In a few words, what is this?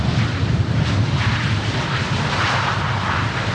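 jet engine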